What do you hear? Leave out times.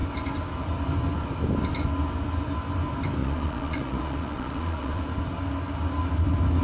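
OG Grilla Grill pellet smoker during start-up.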